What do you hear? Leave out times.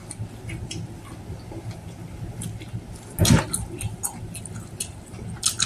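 A man chewing mouthfuls of a Subway club sandwich close to the microphone.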